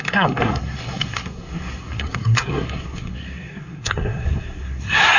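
Fishing gear being handled in a kayak while a netted fish is dealt with: two sharp clicks a second and a half apart, then a brief rushing noise near the end, over a steady low rumble.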